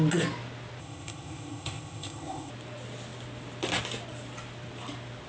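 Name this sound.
breath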